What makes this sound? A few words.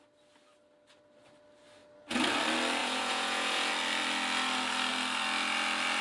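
jigsaw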